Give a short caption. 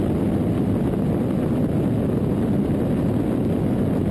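Flex-wing microlight in flight: the steady drone of its engine mixed with heavy wind rush over the microphone.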